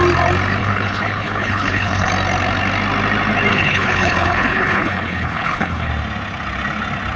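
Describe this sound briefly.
New Holland 640 tractor's diesel engine running steadily under load while pulling a tine cultivator through the soil.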